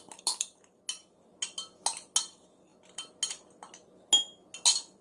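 A silicone spatula and a glass measuring jug clinking and scraping as oil-and-herb marinade is scraped out of the jug into a glass bowl of raw shrimp: a dozen or so irregular clinks of glass, the loudest near the end ringing briefly.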